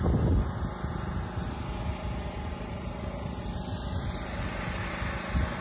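Engine-driven generator running steadily, with a low uneven rumble of wind buffeting the microphone, strongest in the first second.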